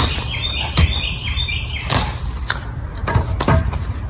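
Footsteps on dry grass and soil: half a dozen soft, irregular thuds, with a few faint bird chirps in the first half.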